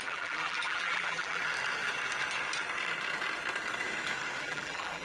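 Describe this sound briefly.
Battery-powered Chuggington toy locomotive running on plastic track: its small motor and gears whirring, with a steady rattle and scattered clicks from the wheels on the rails.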